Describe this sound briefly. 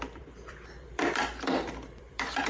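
Hard plastic clicking and tapping from an eyeshadow palette's plastic case and a clear acrylic makeup organizer being handled.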